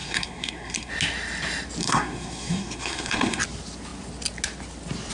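Plastic pens being picked up and handled on a desk: a scattered run of sharp clicks and taps, the loudest a close pair about two seconds in.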